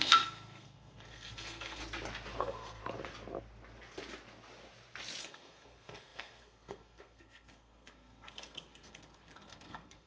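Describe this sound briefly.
Footsteps scuffing and crunching over a debris-strewn floor, mixed with irregular knocks and rattles as a wooden door is pushed through.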